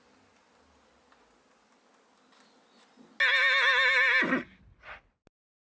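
A horse whinnying once, starting about three and a half seconds in. It is a loud, quavering call a little over a second long that drops in pitch as it ends. A brief, fainter call follows.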